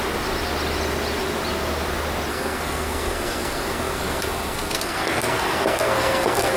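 Steady outdoor traffic and engine hum with a low drone, and a few faint knocks and taps in the second half.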